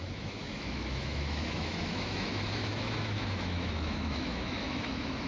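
A motor vehicle passing out of sight: a low engine hum under a hiss that swells to a peak around the middle and fades toward the end.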